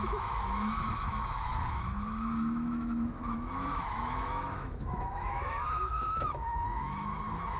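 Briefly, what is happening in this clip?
BMW E36 drifting, heard from inside the cabin: the engine revs up and falls back again and again while the tyres squeal.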